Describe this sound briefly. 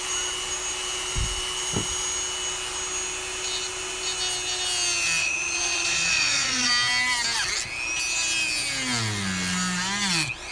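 Dremel rotary tool running with a high steady whine, cutting into the housing of a Mikuni lawn mower fuel pump.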